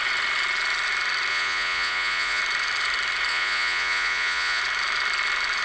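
Longarm quilting machine running steadily as it stitches free-motion quilting: an even mechanical whir with a thin steady high-pitched tone over it.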